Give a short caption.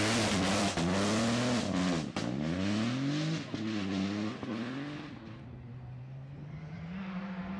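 Rally car engines revving hard and dropping back again and again through gear changes as the cars pass on a loose dirt stage, with grit and stones thrown up by the tyres.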